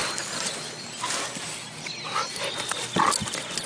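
Doberman growling in short bursts, roughly once a second, while pulling on a leash in a game of tug-of-war, with sharp knocks and rustles from the struggle; the loudest bunch of sounds comes a little after three seconds in.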